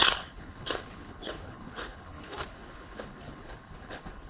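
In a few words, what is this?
chewing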